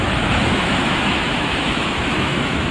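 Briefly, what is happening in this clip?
Ocean surf washing onto a sandy beach.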